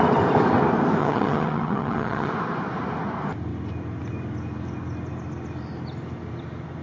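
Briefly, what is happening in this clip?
Outdoor traffic noise: a vehicle passing.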